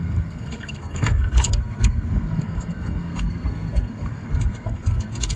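Car driving, heard from inside the cabin: a low, uneven rumble with a faint steady hum, and scattered light clicks and ticks at irregular intervals.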